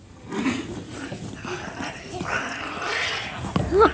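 Children growling like lions in play: low growls in the first second, then a longer, breathy growl later on.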